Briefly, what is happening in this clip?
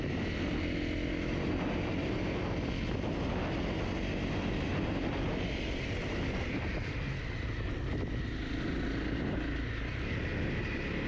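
Honda CRF250 dirt bike's single-cylinder four-stroke engine running under way, its pitch rising and falling with the throttle.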